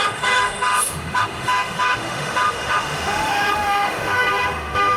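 A horn tooting in a fast, even series, about three short toots a second, cutting off near the end.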